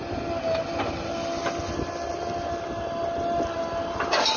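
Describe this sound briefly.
JCB 3DX backhoe loader's diesel engine running steadily under load while the bucket digs, with scattered clanks and knocks from the bucket and stones dropping into the steel tipper body as loads of murum are dumped.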